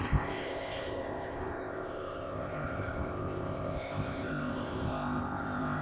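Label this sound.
outboard motor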